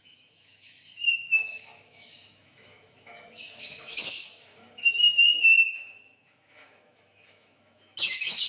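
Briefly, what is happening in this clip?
Sooty-headed bulbul (kutilang) singing in bursts of short chirped and whistled phrases, some with a quick pitch slide.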